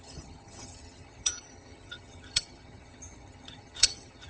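A few sharp metal clicks and clinks as an aluminium disassembly tool block and a metal camera-head part are handled and knocked together, one with a short ring. The loudest click comes near the end.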